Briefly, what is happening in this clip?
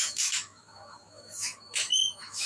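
Chalk on a blackboard: short scratchy writing and drawing strokes in clusters.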